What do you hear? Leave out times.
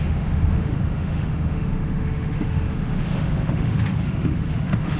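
Sea-Doo Fish Pro personal watercraft's engine running steadily while under way, a low hum with water and wind rush over it.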